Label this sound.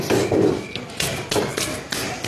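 stall door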